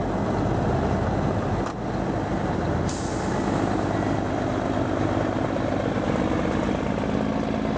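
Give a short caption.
Mack R-model diesel trucks running as they drive slowly past, engines loud and steady.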